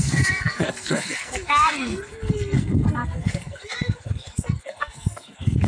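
Scattered voices of people bathing, with a short laugh about one and a half seconds in and a few high calls.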